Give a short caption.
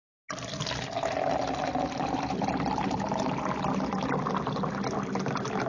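Water pouring into a drinking glass.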